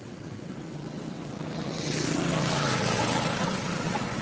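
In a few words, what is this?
vehicle engine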